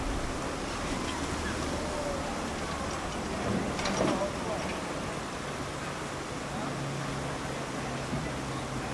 Český Krumlov, Tschechische Republik, Baustelle & kenternde Boote - baustelle & kenternde boote
Český Krumlov, Baustelle & kenternde Boote